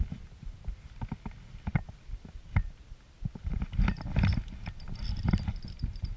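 Water lapping and slapping in irregular small knocks against an inflatable belly boat, over a low rumble of wind on the microphone. From about three and a half seconds in, a spinning reel is cranked, a faint high whirr.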